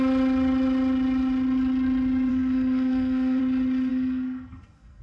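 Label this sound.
flute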